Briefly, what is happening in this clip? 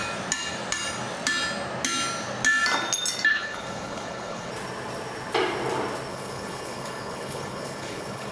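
A blacksmith's hammer driving a punch through a red-hot steel bar on an anvil, each blow ringing. A few scattered blows come first.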